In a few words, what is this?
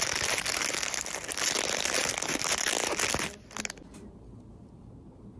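plastic wrapper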